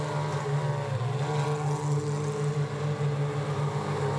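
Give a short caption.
2019 FIA Formula 3 cars, Dallara single-seaters with naturally aspirated 3.4-litre Mecachrome V6 engines, running at low revs as they roll slowly past one after another.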